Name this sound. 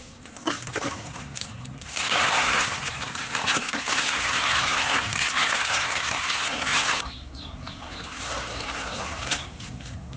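pouring water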